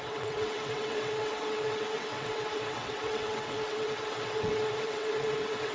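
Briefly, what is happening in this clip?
A machine's motor running steadily: a constant hum with a steady mid-pitched whine that does not change.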